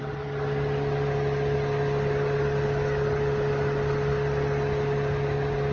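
Small outboard motor running steadily at cruising speed, its pitch held even, pushing the boat along. It grows a little louder about half a second in, then holds.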